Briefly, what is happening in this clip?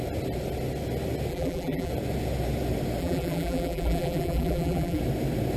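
Steady rush of air over a glider in flight, heard from inside the cockpit.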